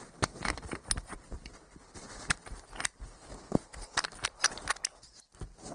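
Close-up handling noise from hands fiddling with a handheld laser module: irregular clicks, taps and rustles, with a few sharper knocks.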